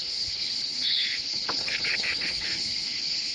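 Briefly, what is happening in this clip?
Steady high insect shrilling from the summer meadow.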